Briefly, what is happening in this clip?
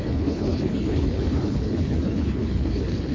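A freight train of tank cars and covered hoppers rolling past with a steady rumble of steel wheels on rail.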